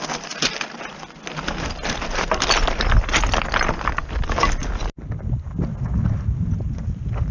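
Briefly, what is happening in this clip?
Mountain bike ridden down a loose, rocky trail: tyres crunching over stones and the bike's chain and frame rattling in a dense clatter, with wind rumbling on the microphone.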